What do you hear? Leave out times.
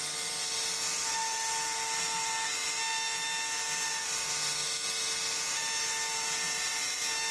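CNC router spindle running steadily with its bit cutting into a solid wood door panel: a constant whine over a loud hiss of cutting.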